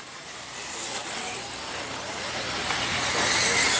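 1/8-scale electric RC off-road buggies racing on a dirt track: the whine of their electric motors and drivetrains mixed with the noise of tyres on dirt, growing steadily louder.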